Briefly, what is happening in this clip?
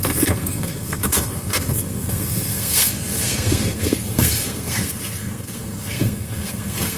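Scattered sharp clicks and knocks of handling inside a pickup truck's cab, over a faint steady hum.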